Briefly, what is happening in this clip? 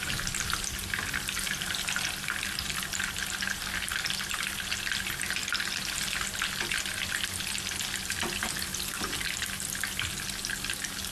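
Minced-beef kebabs shallow-frying in oil over low heat: a steady crackling sizzle, with a metal spoon turning them in the pan.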